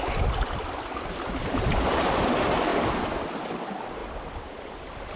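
Sea waves washing in, one wash swelling up and fading away between about one and a half and three and a half seconds in, with wind rumbling on the microphone near the start.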